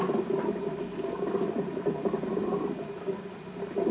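Bathwater bubbling and gurgling, with irregular small pops, from a person lying submerged in the tub, over a low steady hum.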